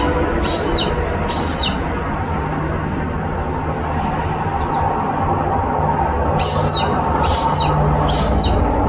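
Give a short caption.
A bird giving short, high, falling calls.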